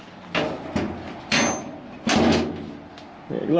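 Steel car door being shut and latched, a convertible door hung on a relocated door post to check its fit: a few metal knocks and clunks. The loudest comes about one and a half seconds in with a brief ring, and a heavier thud follows.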